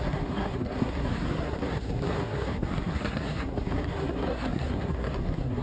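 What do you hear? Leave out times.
Loud, steady wind noise buffeting the microphone of a skier's body-worn action camera during a downhill run, easing briefly a few times.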